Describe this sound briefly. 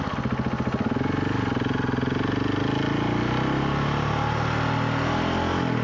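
Husqvarna 701 Enduro's single-cylinder engine running while riding.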